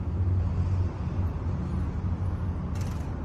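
Car running, heard from inside the cabin: a steady low engine hum with road noise, and a brief hiss about two and a half seconds in.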